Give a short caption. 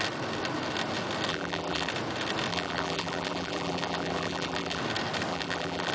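Steady jet engine noise of a Boeing 737-800's CFM56 turbofans with airframe and runway rumble, heard from inside the passenger cabin while the airliner rolls along the runway.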